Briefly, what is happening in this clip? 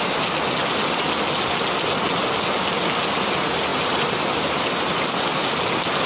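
Steady rain falling, an even hiss that holds without pause or change.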